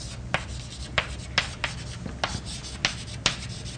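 Chalk writing on a blackboard: a faint run of short taps and scrapes as letters are drawn, about two or three strokes a second at an uneven pace.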